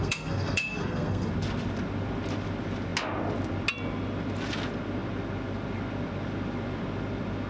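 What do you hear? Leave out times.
Hammer tapping on a steel pipe flange during fit-up.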